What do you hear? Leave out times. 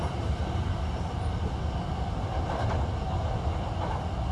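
Running sound inside a Hankyu 1300 series electric train with a Toyo IGBT-VVVF inverter: steady wheel and track rumble with a steady motor whine and a few rail clicks.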